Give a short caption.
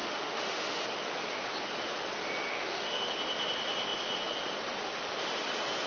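River water rushing steadily over rocks, a full even rush.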